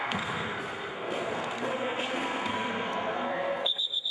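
Players' and spectators' voices echoing in a gym, then about four seconds in a referee's whistle: a few quick chirps running into one long, high, steady blast.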